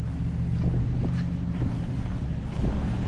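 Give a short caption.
A motor vehicle engine running nearby as a steady low hum.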